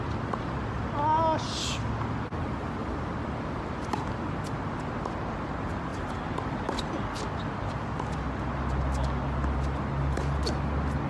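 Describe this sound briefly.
Tennis rally on a hard court.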